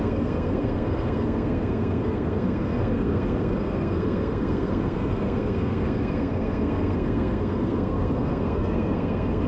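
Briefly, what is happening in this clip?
Steady drone of running machinery in a ship's engine room, with a thin, steady high whine on top.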